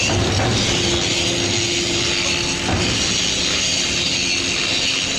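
HBY4-10 automatic compressed earth brick machine running: a steady mechanical hiss and hum, broken by a few sharp knocks of the press and clamp gear, while its output conveyor carries the pressed bricks away.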